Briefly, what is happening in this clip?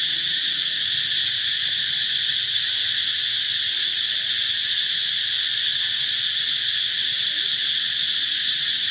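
Steady, high-pitched drone of a chorus of insects, unchanging in pitch and level.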